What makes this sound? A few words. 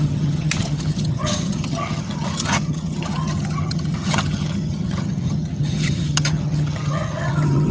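vehicle engine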